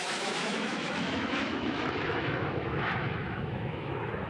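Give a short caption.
Blue Angels F/A-18 Hornet jet engines running during low passes.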